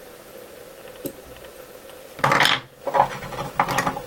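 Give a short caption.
Fly-tying tools being handled and put down on the bench: a handful of sharp clicks and clacks.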